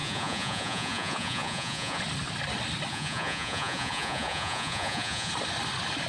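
Water buffalo wading and dragging a wooden harrow through a flooded, muddy rice paddy: steady sloshing of water and mud with many small splashes.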